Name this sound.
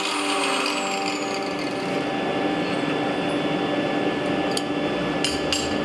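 hammer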